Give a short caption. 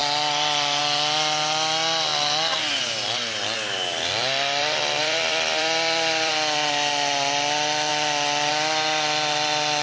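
Two-stroke chainsaw running at high revs, ripping lengthwise along a wooden plank. Its pitch sags and climbs back several times.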